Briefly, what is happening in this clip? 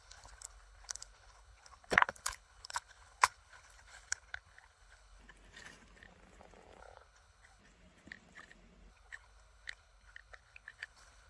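Dog chewing a dried pig ear.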